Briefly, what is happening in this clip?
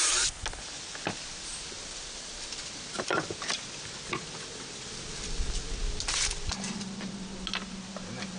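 Woodworking on a bench.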